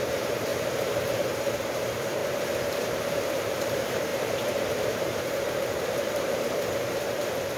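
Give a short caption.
Steady rain falling, an even hiss that keeps the same level throughout.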